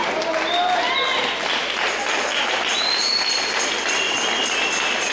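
A congregation clapping and applauding, with a few voices calling out over the clapping.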